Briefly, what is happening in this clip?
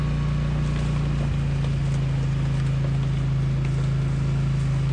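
ATV engine running steadily at low speed on a trail ride.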